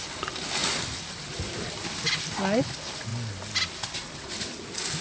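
Elephant browsing, pulling at a bush with its trunk: leaves rustle and twigs snap in several sharp cracks, the loudest near the end. A few short pitched calls are heard about halfway through.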